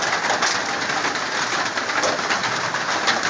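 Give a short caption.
Steady rain falling on a corrugated metal roof, an even hiss of drops.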